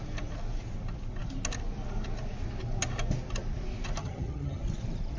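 Irregular light clicks and taps from hand work on the engine, over a low steady hum.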